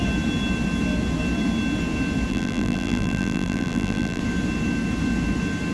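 Railroad grade-crossing warning bell ringing steadily, its tones held over a continuous low rumble, as the crossing stays active just after a train has cleared.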